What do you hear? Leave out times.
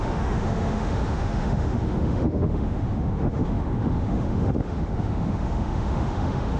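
A car driving at a steady pace, with continuous low rushing wind and road noise on the microphone and a faint steady tone running through it.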